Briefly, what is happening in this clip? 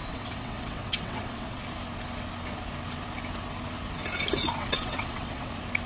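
Metal spoon clinking and scraping against a ceramic plate while scooping food: a few sharp separate clinks.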